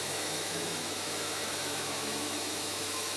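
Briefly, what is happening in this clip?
Stahl KD78-4KTL paper folding machine running: a steady mechanical whir and hiss with a constant low hum.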